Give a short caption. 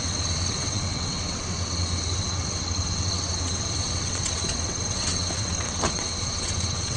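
Steady chorus of crickets trilling, two high continuous tones, with a few faint sharp clicks or snaps here and there.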